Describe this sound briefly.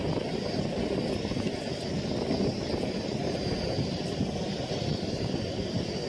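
Steady wind rushing and buffeting the microphone, a dense low rumble with a steady high hiss above it.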